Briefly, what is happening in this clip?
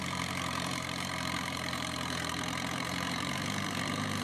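Case farm tractor's engine running under load as it pulls a weight-transfer sled.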